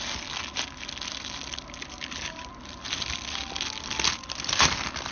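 Plastic mailer envelope crinkling and rustling as hands handle and pull it open, with irregular crackles and a louder crackle near the end.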